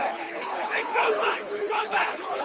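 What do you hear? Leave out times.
Several people talking at once in a crowd, their voices overlapping.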